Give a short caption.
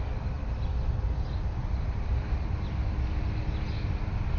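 Electric RC aerobatic plane's geared brushless motor and 10x7 propeller whining faintly as it flies around overhead.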